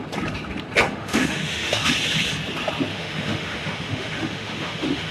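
Bouillon cube wrapping machine running: sharp mechanical clicks several times a second, then from about a second and a half in a steady hiss over irregular low knocking.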